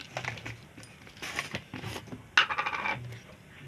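Kitchen utensils and a jar being handled: clinks and scrapes of a steel spoon and jar, with a sharp clatter and a brief quick rattle about two and a half seconds in.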